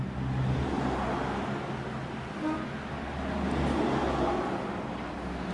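Rusi Macho motorcycle's single-cylinder engine running after being kick-started. It is steady for about the first second, then rougher and uneven.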